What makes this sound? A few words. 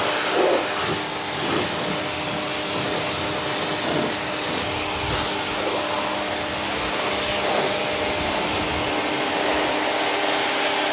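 pressure washer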